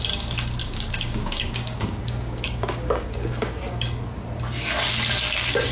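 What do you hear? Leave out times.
Hot oil sizzling softly in a frying pan as fried rohu fish steaks are lifted out, with a metal spoon and knife clicking and scraping against the pan.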